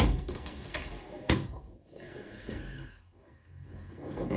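White panelled bifold closet doors being pulled open, several sharp clacks and knocks within the first second and a half as the panels fold.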